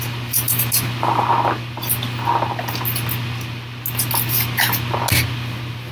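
Foil wrapper of a football card pack crinkling while trading cards are slid and flicked against each other. A run of quick, crisp rustles and clicks, with one sharp snap about five seconds in.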